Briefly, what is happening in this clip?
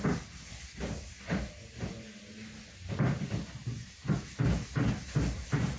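Whiteboard being wiped clean by hand.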